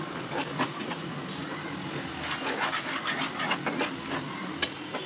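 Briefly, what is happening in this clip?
A metal spatula stirs a masala of onion, tomato and green paste in a hot wok, scraping and tapping against the pan in irregular clicks. The oil sizzles steadily underneath.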